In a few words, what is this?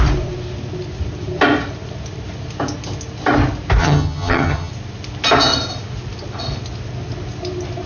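water tap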